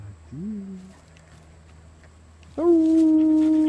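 A dog howling: after a short spoken word, a long, loud, steady note starts about three seconds in and is held to the end.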